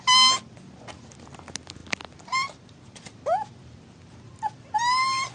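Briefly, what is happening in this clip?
A newborn kitten mewing.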